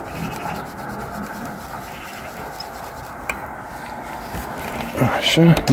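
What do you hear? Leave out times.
Steady hand scrubbing on a metal hive number plate to rub off stubborn marker ink.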